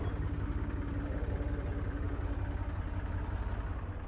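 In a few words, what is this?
tractor engine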